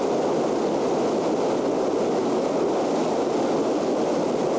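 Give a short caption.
Swollen whitewater river rushing around a boulder in rapids: a loud, steady, unbroken rush of water.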